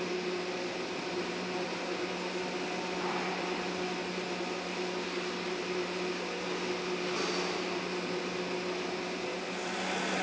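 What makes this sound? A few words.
machine hum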